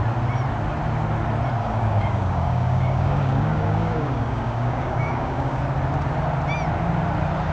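Audi rally car's engine running hard on a gravel stage, its pitch dipping and climbing again as the car slides through a corner and powers away.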